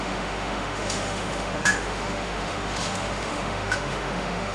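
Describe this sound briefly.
Milk poured from a stainless-steel measuring jug into a steel pan, with a few sharp metal clinks as the jug touches the pan.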